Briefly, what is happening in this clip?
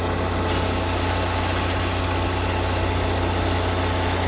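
Diesel locomotive engine running steadily in a rail yard: a constant low drone with steady tones above it. A few faint knocks come through at scattered moments.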